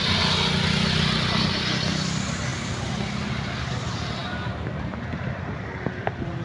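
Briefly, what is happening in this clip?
Motor vehicles passing close on a street, a motorcycle and a small van among them.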